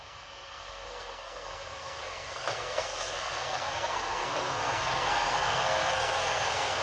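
A TransPennine Express Class 185 diesel multiple unit arriving at the platform, growing steadily louder as it runs in alongside. There are a couple of sharp clicks about three seconds in.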